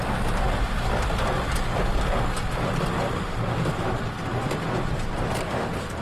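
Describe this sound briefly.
Tractor engine running under load while driving a Ford small square baler, the baler's plunger knocking in a steady rhythm as it packs hay into bales.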